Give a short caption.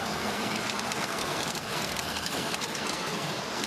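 Ride-on miniature steam train with loaded passenger cars rolling past close by: steady rolling and clatter of the wheels on the track along with the locomotive running. It grows a little louder as the cars come alongside.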